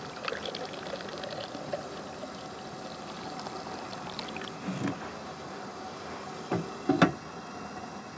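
Tea pouring from a steel teapot into a glass cup, a steady trickle with small clinks. Two short knocks about six and a half seconds in are the loudest sounds.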